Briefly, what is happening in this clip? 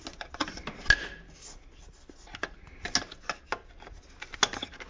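A power cord and its plug being handled and pushed into a wall socket: rubbing and rustling with a series of sharp clicks and knocks.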